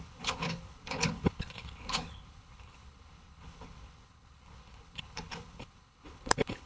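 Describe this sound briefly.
The belt drive of a homemade CNC machine's axis, a large steel pulley and a toothed timing pulley, is rocked back and forth by hand to check for play.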